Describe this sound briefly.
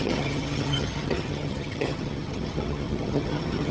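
Class 101 diesel multiple unit passing close by, its underfloor diesel engines running under a steady rumble, with wheels clicking over the rail joints.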